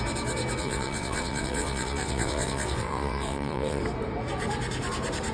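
Broad-tip felt marker scribbling on paper, colouring in an area with quick back-and-forth strokes. It stops for about a second a little past halfway, then goes on.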